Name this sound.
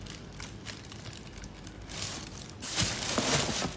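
wrapping paper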